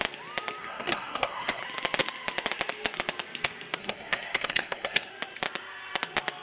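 Fireworks display: a rapid, irregular string of sharp cracks and pops from exploding shells, growing denser in the second half, with a thin whistle for about a second and a half early on.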